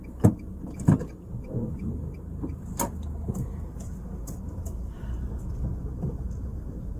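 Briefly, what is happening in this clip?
Inside a small hatchback's cabin, a low, steady engine and road rumble as the car pulls away.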